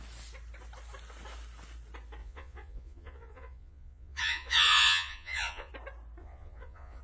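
Japanese bantam rooster crowing once about four and a half seconds in: a high crow in three parts, the middle one longest and loudest. Hens cluck softly around it.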